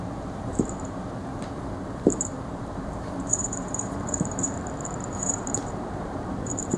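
A small bell on a cat's collar jingling as the cat moves: brief tinkles about a second in and a little after two seconds, then a run of quick jingles in the middle and a few more near the end. A couple of soft knocks on the floor come with the first tinkles.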